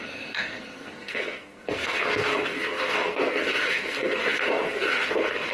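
Canary egg food (pâtée) being stirred and mixed in a container: a steady scraping and rattling with many small clicks, starting about two seconds in after a few light clicks.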